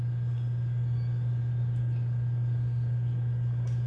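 A steady low hum that does not change, with no other distinct sound.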